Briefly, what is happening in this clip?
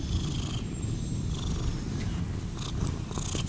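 Siamese cat purring steadily close up while being scratched under the chin, with many short rustling ticks from fingers moving through its fur.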